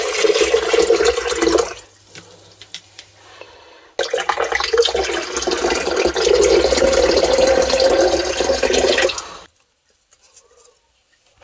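Water poured from a plastic jug into a plastic blender jar, splashing and filling, in two pours: a short one at the start and a longer one from about four seconds in, stopping near the end.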